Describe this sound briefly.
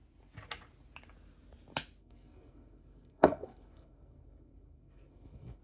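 A few sharp plastic clicks and knocks as a Saie highlighter tube and its cap are handled and the tube is set down on a wooden tabletop.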